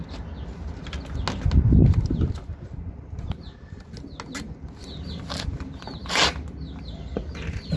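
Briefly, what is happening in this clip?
Plastic cable ties being threaded and pulled tight, with a wire rack rattling and clicking against a plastic crate.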